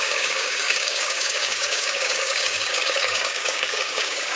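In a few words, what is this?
water pump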